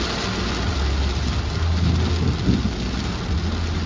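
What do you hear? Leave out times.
Heavy rain beating on a car's roof and windshield, heard from inside the cabin of a moving car.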